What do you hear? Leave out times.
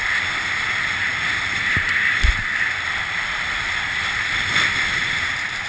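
Snowboard sliding and carving over hard-packed snow: a steady rushing scrape that swells and eases through the turns, with wind on the microphone.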